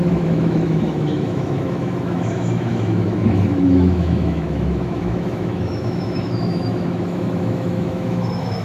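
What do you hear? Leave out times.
MTR M-Train running with its traction motors whining.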